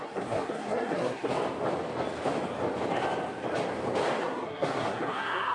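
Loud, continuous din of a small wrestling crowd in a hall, with a shout rising in pitch near the end.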